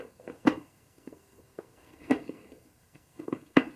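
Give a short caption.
Hand-cranked plastic food chopper.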